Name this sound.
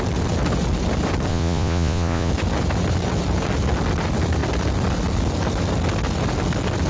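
vehicle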